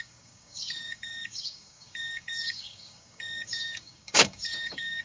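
A 2012 Mazda5's warning chime beeping in quick pairs, about once a second, with the driver door open and the key in the ignition. Near the end come two loud clunks a second apart: the power door locks cycling to confirm that the remote has been programmed.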